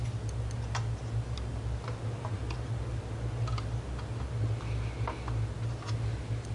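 Metal tweezers clicking and tapping against small plastic model-kit parts as they are set into the hull: a few light, irregular clicks over a steady low hum.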